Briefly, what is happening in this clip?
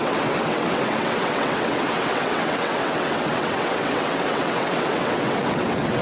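Flash floodwater rushing and churning in a steady, unbroken torrent as a flooded creek surges around concrete pillars.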